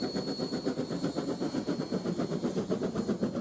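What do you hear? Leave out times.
NZR A class steam locomotive A 428 working a passenger train past, its exhaust beating rapidly under load.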